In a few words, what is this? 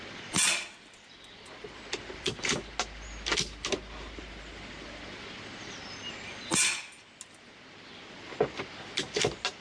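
rifle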